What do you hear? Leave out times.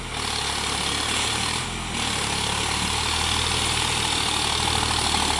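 Sonalika tractor's diesel engine running steadily under load while its rear rotary tiller churns through a flooded, muddy paddy field.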